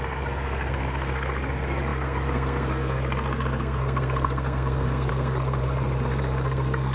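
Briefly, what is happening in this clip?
Small crawler bulldozer's diesel engine running steadily under load as it pushes dirt.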